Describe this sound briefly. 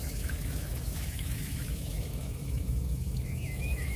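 Water being poured onto the soil around newly transplanted taro seedlings, a steady pour as the young plants are watered in.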